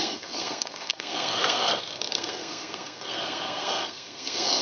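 A person breathing audibly close to the microphone, several breaths about a second apart, with a few light clicks between them.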